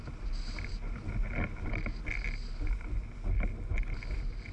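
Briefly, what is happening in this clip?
Windsurfer sailing over chop: wind buffets the boom-mounted camera's microphone with a steady low rumble, and water rushes and slaps against the board.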